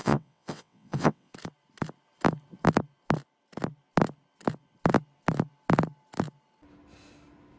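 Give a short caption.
Angle grinder cutting sheet steel, its motor whine dipping under load and picking up again.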